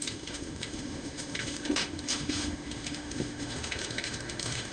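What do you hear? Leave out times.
Small wood fire crackling on an open floor hearth: scattered faint pops.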